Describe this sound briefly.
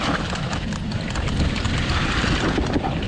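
Cannondale Scalpel mountain bike ridden down a bike park trail: tyres rolling over dirt, with the bike clattering and squeaking over bumps.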